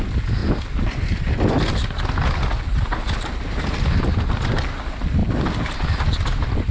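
Wind buffeting the microphone of a downhill mountain bike at speed on a dry dirt trail, with tyre roar and frequent clicks and knocks from the bike rattling over roots and rocks.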